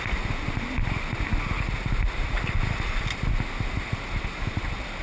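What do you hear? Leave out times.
River water running steadily, with frequent low thumps of wind on the microphone and a few sharp clicks.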